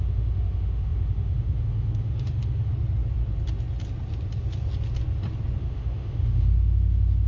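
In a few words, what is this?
pickup truck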